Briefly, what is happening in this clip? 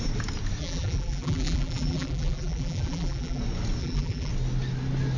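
Car engine pulling steadily under load, heard from inside the cabin, as the car drives along a rutted, muddy dirt track. Occasional sharp knocks and rattles come from the car jolting over the ruts.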